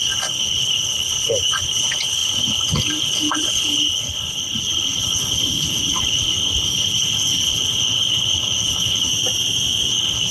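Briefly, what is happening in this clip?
A steady, unbroken high-pitched insect chorus, with a few faint knocks and clicks scattered over it.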